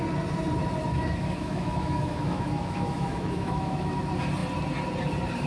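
Dubai Metro electric train running at speed, heard from inside the carriage: a steady low rumble with a thin, even whine above it.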